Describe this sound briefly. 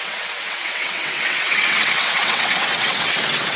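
Motorised Lego train running on plastic Lego track, a steady whirring noise of its motor and wheels that grows louder as it passes close and eases as it moves away, several times over.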